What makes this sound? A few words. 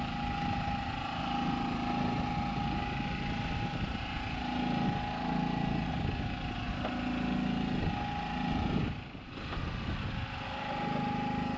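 boat engine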